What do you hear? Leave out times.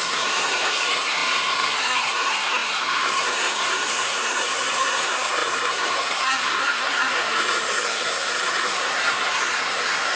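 Hot air balloon's propane burner firing into the envelope during inflation: a loud, steady roar with a steady engine-like drone in it, unchanging throughout.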